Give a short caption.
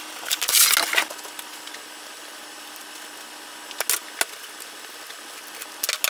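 Light clicks, taps and brief scrapes from pine frame pieces and a small hand tool being handled on a wooden workbench, coming in scattered clusters.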